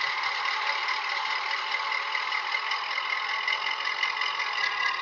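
Model British Rail Class 05 diesel shunter in O gauge: a LokSound V5 sound decoder plays a diesel engine running sound through a small sugarcube speaker as the model moves slowly along the track. The sound is steady and thin, with little bass.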